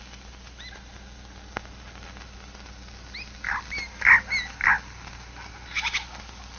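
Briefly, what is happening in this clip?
Short bird calls in a few scattered groups, with faint high chirps between them.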